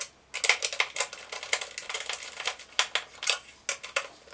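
Hand screwdriver driving the screws that fix a generator's carry handle: a run of irregular small clicks and scrapes, several a second, with a short pause about half a second in.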